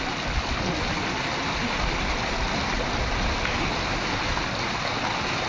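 Steady rushing and sloshing of pond water, stirred up by a person wading through it.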